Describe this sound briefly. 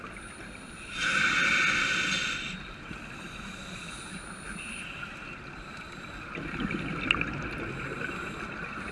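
Scuba diving regulator underwater.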